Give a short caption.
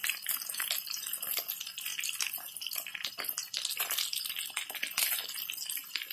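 Pieces of fish shallow-frying in hot oil in a pan: a steady sizzle, thick with small crackling pops.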